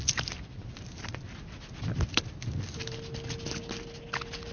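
Scattered small clicks and rustles of hands handling a plastic tackle box and fishing tackle while re-rigging a line. A faint steady hum comes in about three seconds in.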